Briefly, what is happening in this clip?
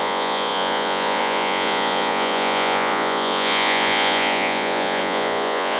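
Diesel-electric locomotive hauling a loaded grain train.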